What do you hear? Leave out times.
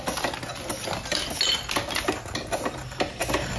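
Asada hand-operated hydraulic pressure test pump being worked by its lever: a rapid, irregular run of clacks and knocks from the handle and valves as it pumps water into the pipes for a leak test.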